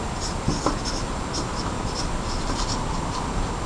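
Whiteboard marker writing a word on a small whiteboard: a run of short, faint strokes.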